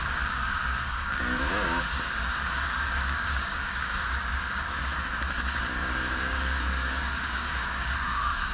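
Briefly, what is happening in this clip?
Dirt bike engine running under way, heard from the bike itself, rising in pitch several times as the rider accelerates and easing off in between, over a steady rumble and rush of riding noise.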